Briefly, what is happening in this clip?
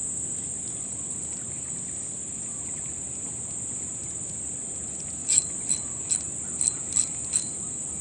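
Steady high-pitched insect chorus.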